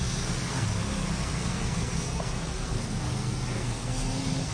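Steady low rumble of motor-vehicle engines and street traffic.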